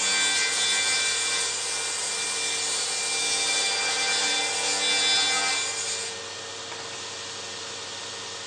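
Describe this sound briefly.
DeWalt FlexVolt cordless table saw running steadily.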